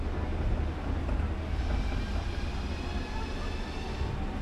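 Osaka Monorail train running along its elevated guideway, heard inside the front of the car: a steady low rumble, with a faint high whine of several tones joining about two seconds in and fading out near the end.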